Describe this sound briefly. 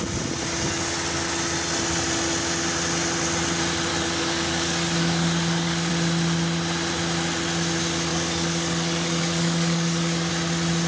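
Vacuum truck running steadily while sludge gushes out of the tank's rear discharge valve and splashes onto the mud.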